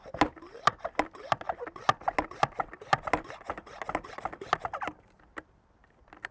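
Plastic hand pump of a one-gallon Ortho pump sprayer being worked quickly up and down, a rapid, uneven run of clicking strokes that stops about five seconds in. The pumping pressurizes the antifreeze-filled tank so it can push antifreeze, then air, through a jet ski engine.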